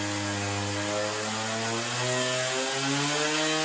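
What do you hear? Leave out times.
IAME X30 single-cylinder two-stroke kart engine running on a water-brake dyno.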